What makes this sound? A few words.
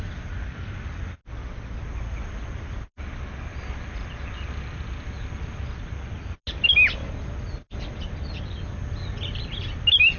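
bulbul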